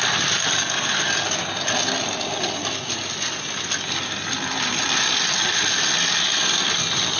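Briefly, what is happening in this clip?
Battery-powered toy train running on plastic track: a steady motor whir with clicking and rattling of wheels and cars over the track joints.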